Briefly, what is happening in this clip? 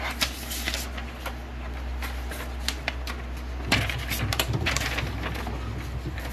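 HP ENVY Photo 7858 all-in-one printer feeding a sheet through its document feeder, with clicks and scraping rattles.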